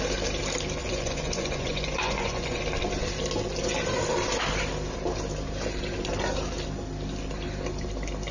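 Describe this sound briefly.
Silicone spatula stirring mince, potatoes and freshly added water in an open pressure cooker: wet sloshing and squelching, with a few sharp knocks of the spatula against the pot.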